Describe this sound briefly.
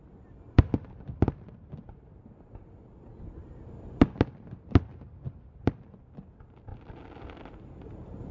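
Aerial fireworks display: shells bursting overhead as sharp bangs at irregular intervals, over a dozen in all, some coming in quick pairs.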